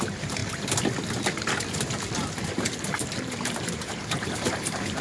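Wooden sticks knocking irregularly on the hulls of outrigger fishing canoes: many short, sharp knocks from several boats over steady wind and water noise.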